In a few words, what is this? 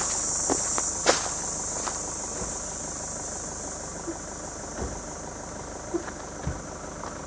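cicada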